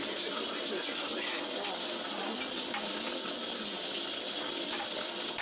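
Tap water running steadily. Near the end there is one sharp knock as a knife chops down on the cutting board.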